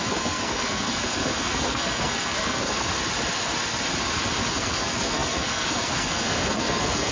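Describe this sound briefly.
Fishing boat under way: its engine running beneath a steady rushing noise.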